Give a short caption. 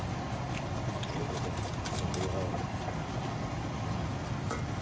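Steady low rumble of a kitchen range hood fan over a lidded frying pan of chicken sizzling gently on low heat after a splash of rice wine.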